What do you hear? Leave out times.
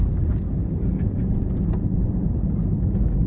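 Cabin noise of an Airbus A321 touching down and rolling out on the runway with spoilers deployed: a loud, steady low rumble of the engines and wheels.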